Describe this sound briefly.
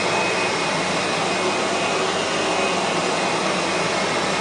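Kirby G3 upright vacuum running with its buffing brush fitted, buffing dried floor wax on a laminate floor. A steady motor drone with a high whine.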